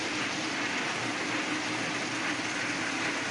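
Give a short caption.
Heavy rain falling steadily on corrugated metal roofs and foliage, with runoff pouring off a roof edge.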